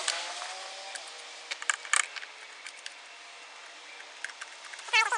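Scattered light metallic clicks and clinks as an exhaust pipe, gasket and fittings are handled and lined up against a scooter engine's exhaust port. A short vocal sound comes near the end.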